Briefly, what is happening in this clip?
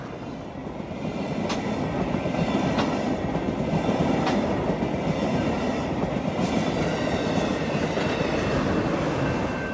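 Railroad crossing bell ringing rapidly while an approaching Amtrak passenger train sounds its horn in a series of blasts, short taps and longer ones.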